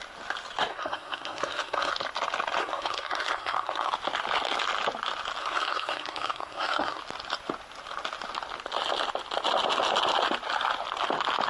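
A DVD box set's packaging being unwrapped by hand: continuous crinkling and rustling with scattered sharp clicks. It grows louder and busier in the last few seconds.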